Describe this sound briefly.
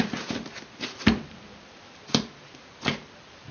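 Thick, dough-like purple slime, reworked with shaving cream, hot water and liquid soap, being kneaded and pressed by hand.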